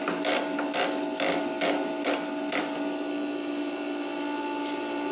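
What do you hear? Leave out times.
Small DC motor scavenged from a dot-matrix printer running a 3D-printed lathe through an O-ring drive, a steady whine while the cutting tool turns down a PLA pulley.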